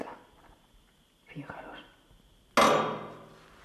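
A steel dental instrument is handled and then knocks once against metal on an instrument tray, a sharp clang about three-quarters of the way through that rings for about a second.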